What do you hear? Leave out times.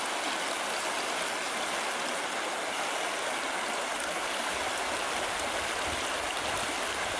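Shallow river riffle rushing over stones, a steady even rush of moving water.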